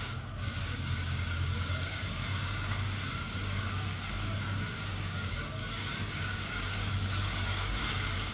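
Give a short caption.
A 1/28-scale RC drift car running on a printed track mat: a steady hissing rub of its tyres sliding, with a low hum underneath and a few faint ticks.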